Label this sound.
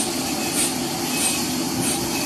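bandsaw mill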